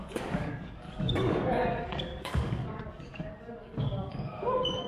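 Badminton racket strikes on a shuttlecock, several sharp cracks over a few seconds during a rally, with sneakers squeaking on the wooden gym floor and an echo from the large hall.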